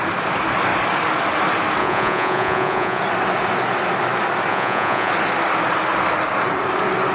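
Car at high speed heard from inside the cabin: the engine running hard under heavy wind and road noise, a loud steady rush with a faint engine tone showing again near the end.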